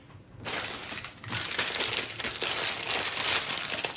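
Clear plastic bag of LEGO pieces crinkling as it is handled and opened, starting about half a second in, with a brief pause near the middle.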